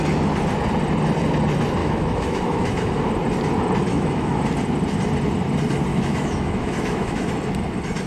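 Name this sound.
train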